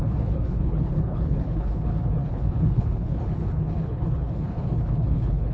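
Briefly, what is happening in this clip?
Steady road and engine noise heard inside a car's cabin while driving at highway speed: a low rumble.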